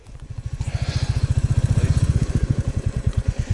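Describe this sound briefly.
Scattered knocks and clanks as a metal field gate is opened.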